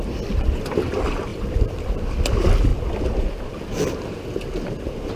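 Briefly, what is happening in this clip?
Wind buffeting the microphone in low rumbles, over small choppy waves lapping against a moored boat's hull and the dock posts, with a few scattered light taps.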